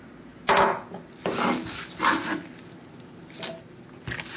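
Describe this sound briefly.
A chef's knife cutting tomato and green onion on a wooden cutting board, each stroke ending in a knock of the blade on the wood.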